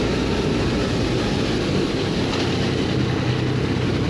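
Yamaha Niken's three-cylinder engine running steadily at low road speed, under a steady rush of wind on the microphone. There is a single sharp click about two seconds in.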